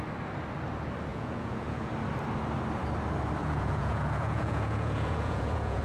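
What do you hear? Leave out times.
Steady outdoor traffic noise, with a motor vehicle passing.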